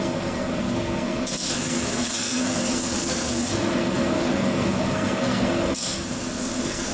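Belt grinder running steadily, with a steel knife blade pressed against the abrasive belt twice, each time a high grinding sound lasting a couple of seconds: the first about a second in, the second starting about five and a half seconds in. The blade is being ground back to blank steel to remove the heat-treatment scale before etching.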